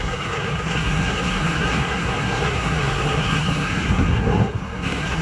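Dodge Ram dually's engine running steadily as the truck drives, heard from inside the cab; its transmission is damaged and running on a mix of other fluids. About three and a half seconds in, a brief cluster of low thumps.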